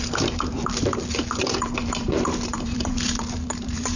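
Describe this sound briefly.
A baby handling the toys on a plastic activity center: irregular small clicks and clatters, mixed with short mouthing sounds, over a steady low hum.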